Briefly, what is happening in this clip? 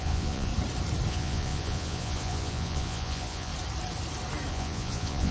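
Steady rain falling, with a low rumble underneath.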